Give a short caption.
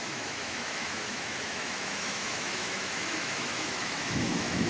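Heavy rainstorm with strong wind: a steady loud rush of rain.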